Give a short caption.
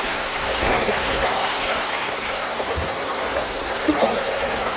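Canoe paddles dipping and pulling through calm river water in irregular splashing strokes, over a steady high-pitched hiss.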